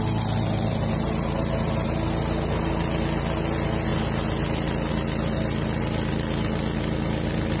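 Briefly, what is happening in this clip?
Toro Proline 60-inch mower with a leaf blower attachment, its engine running steadily under load.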